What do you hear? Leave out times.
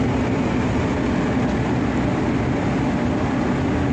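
A ship's machinery running with a steady rumble and a constant low hum.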